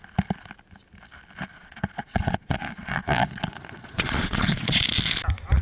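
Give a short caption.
Snowboard sliding and scraping through powder snow, with wind and handling noise rushing over an action camera's microphone.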